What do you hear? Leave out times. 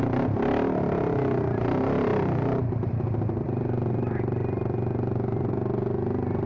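Motorcycle engine running under way, its pitch rising and falling with the throttle.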